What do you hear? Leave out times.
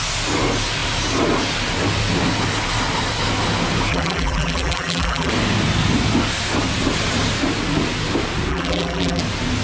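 Coin-operated self-serve pressure washer wand spraying a steady hissing jet of water against the lower body and wheel of a pickup truck, blasting off road salt and grime, with a steady low hum underneath.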